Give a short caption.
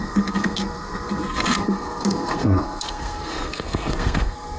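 Scattered clicks and light knocks from wires and connectors being handled at a heat pump's defrost control board.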